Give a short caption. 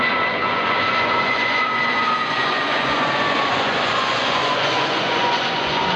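Twin-jet Airbus A320-family airliner on final approach, passing low and close.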